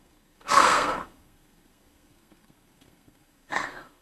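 A woman sighs once, a breathy exhale about a second in, followed by a short breath near the end; otherwise near silence.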